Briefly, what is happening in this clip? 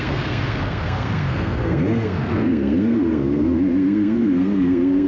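2021 GasGas 250 dirt bike engine being ridden hard around a motocross track, its revs rising and falling constantly with throttle and gear changes. There are several brief drops in revs along the way.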